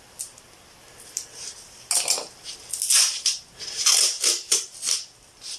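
A brand-new roll of painter's tape being handled. After a couple of faint clicks, a run of short, sharp ripping and crinkling sounds starts about one and a half seconds in.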